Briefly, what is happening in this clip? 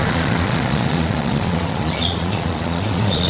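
Small birds chirping in short, scattered high calls over a low background murmur.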